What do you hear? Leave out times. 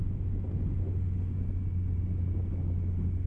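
Motorcycle engine running at a steady cruising speed, an even low drone with no change in revs, under a haze of wind and road noise.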